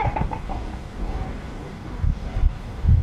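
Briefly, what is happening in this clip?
Domestic hens clucking a few short times over a steady low rumble of farmyard background.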